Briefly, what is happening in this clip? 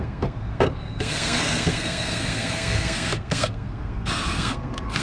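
Cordless drill running with a high whine as a foot-control switch is mounted to a boat deck.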